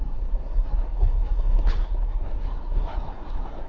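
A steady low rumble with a few light clicks and knocks.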